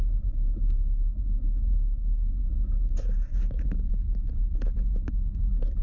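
Steady low rumble of wind and vibration on the microphone of a camera carried on a moving touring bicycle. Scattered clicks and rattles come as it rolls over bumps in the path.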